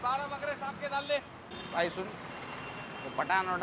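Men's voices talking in bursts over a steady background of street traffic noise.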